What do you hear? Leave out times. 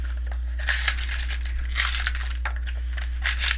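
Wrapping being torn and crinkled as a sealed box of baseball cards is opened.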